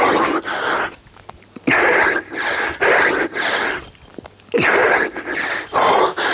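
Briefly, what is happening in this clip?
A man panting heavily from hard exercise: a run of quick, loud breaths in and out, broken by two short pauses.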